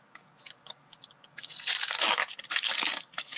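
Trading cards and their packaging being handled. A few light clicks and rustles come first, then two loud spells of crinkling and tearing about one and a half and two and a half seconds in.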